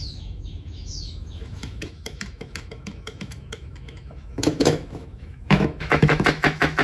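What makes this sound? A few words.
utility knife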